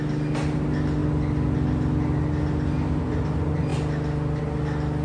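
VD480PS COF bonding machine running with a steady low electrical hum made of several held tones, and two sharp clicks, about half a second in and about four seconds in.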